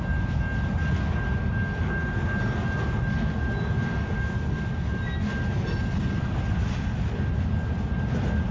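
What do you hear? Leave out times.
Freight cars (boxcars, gondolas and hoppers) rolling past at steady speed, their wheels rumbling on the rails.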